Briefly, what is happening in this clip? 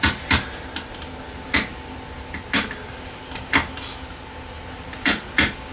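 Rotary tuner (channel selector) switch on a 1965 GE black-and-white TV being turned, clicking through its detents. About eight sharp clicks at uneven spacing.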